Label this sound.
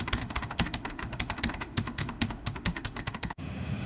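clicking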